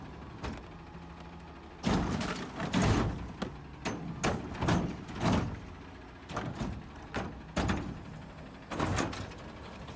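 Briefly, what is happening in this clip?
Natural-gas garbage trucks emptying wheeled trash carts: repeated bangs and clattering as carts are tipped and trash drops into the container.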